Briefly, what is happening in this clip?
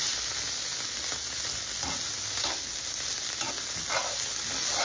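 Marinated shiitake mushroom strips sizzling steadily as they sauté in a nonstick frying pan.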